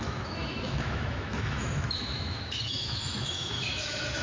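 Basketball game play in a gym: sneakers squeaking on the court in many short, high squeaks, with the ball bouncing, over the steady rumble of the hall.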